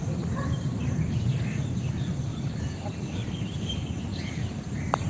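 Outdoor ambience between deliveries: a steady low rumble with small birds chirping now and then, and a single sharp click about four and a half seconds in.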